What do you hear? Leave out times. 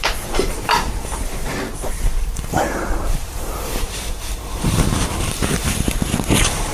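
Shuffling, rustling and scattered knocks and clicks as a man gets up from his chair and reaches under a table to pick up a pet ferret.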